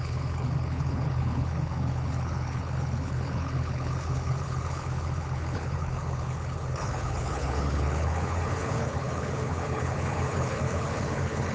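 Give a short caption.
Diesel engine of a John Deere 7000-series tractor running steadily as it pulls a grain trailer across wheat stubble.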